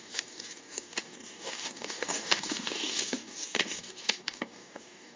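An accordion-folded paper leaflet being unfolded and handled, giving irregular crisp paper crackles and rustles that thin out toward the end.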